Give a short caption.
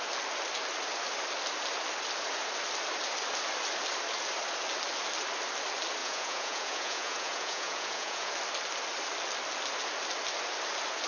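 Steady rain falling: an even hiss of countless drops, with no single sound standing out.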